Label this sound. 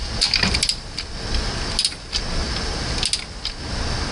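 torque wrench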